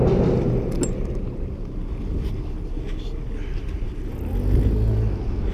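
Steady low rumble of a motorboat engine mixed with wind on the microphone. The rumble deepens and swells about four and a half seconds in.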